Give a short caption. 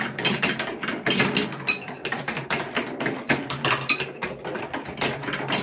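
Several plastic marble-run balls rolling and clattering down wooden and plastic track, with a continuous rumble broken by many sharp clicks as they cross track joints and branch pieces.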